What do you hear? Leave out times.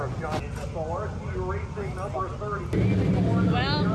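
Steady low drone of dirt-track race car engines running.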